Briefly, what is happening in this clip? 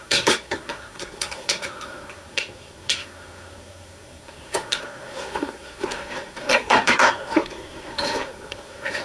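Irregular clicks, clinks and light knocks of metal and plastic parts being handled and worked loose in a scooter's engine bay, around the carburettor and intake.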